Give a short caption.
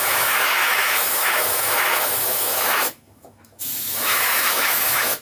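Airbrush spraying grey primer.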